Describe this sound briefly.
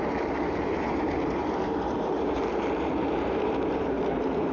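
NASCAR Cup Series stock cars' V8 engines running at race speed around the oval: a loud, steady, continuous engine sound from the field, with no single pass standing out.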